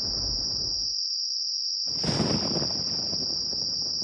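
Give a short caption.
A steady high-pitched insect-like trill over deep rumbling noise.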